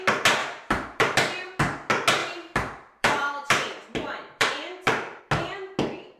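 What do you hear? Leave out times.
Metal-tipped tap shoes striking a wooden tap board in a quick, even run of sharp taps: a beginner combination of flap heels, ball changes, paradiddles and a shuffle step heel, danced in continuous eighth notes.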